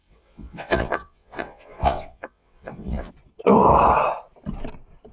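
Footsteps and scattered knocks in an empty room, short irregular thuds and clicks, with one louder half-second swish about three and a half seconds in.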